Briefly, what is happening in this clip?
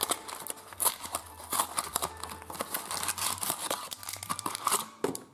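Surprise-box packaging being torn open and crinkled by hand, a rapid, irregular run of rips and crackles.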